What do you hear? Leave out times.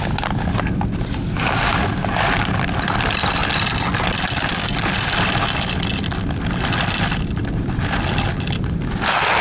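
Kraft-paper coffee bag crinkling and rustling as it is handled and opened, with scattered light clicks.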